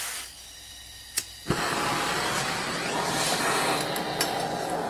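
Propane torch lit for a small melting furnace: a sharp click, then about a second and a half in the flame catches suddenly and burns with a steady, loud hiss.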